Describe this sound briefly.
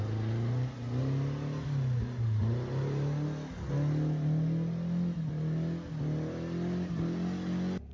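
Racing car engine accelerating hard through the gears, its pitch climbing in steps with short dips at each gear change.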